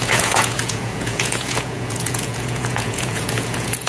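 Crinkling and rustling of handled plastic packaging, with scattered light clicks and knocks, over a faint steady low hum.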